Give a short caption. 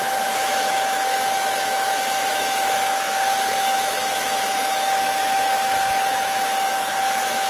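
Handheld hair dryer running steadily, a rush of air with a steady whine through it.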